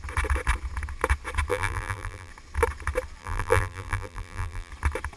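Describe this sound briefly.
Mountain bike riding over a rough, stony dirt track: a continuous jumble of irregular knocks and rattles as the bike jolts over stones and ruts, over tyre noise on gravel and a low wind rumble on the microphone.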